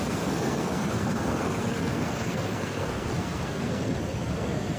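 Flowing river water rushing steadily, an even, unbroken noise.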